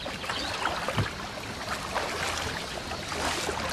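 Water splashing and lapping around a wooden boat being poled through a marsh channel, with many small irregular splashes over a steady wash of water.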